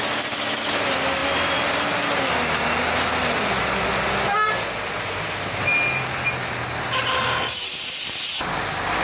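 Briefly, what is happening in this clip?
Heavy diesel truck engines labouring in deep mud.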